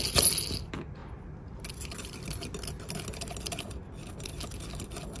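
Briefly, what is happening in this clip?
A steel hand tool scraping around the inside edge of a brass compression nut to take the edge off.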